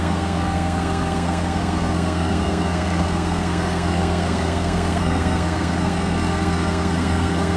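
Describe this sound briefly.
Concrete pump truck's diesel engine running with a steady low drone, driving the hydraulics as the boom unfolds and swings into position.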